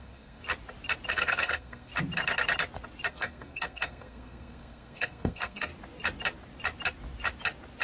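Stacked small plastic toy figures clicking against each other: sharp, irregular clicks, often in pairs. Between about a half and two and a half seconds in there are two short, rapid rattles of clicks, and there is a pause of about a second around the middle.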